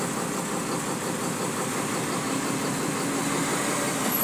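Heavy diesel truck engine running steadily, with a faint low hum coming in about halfway and a short knock near the end.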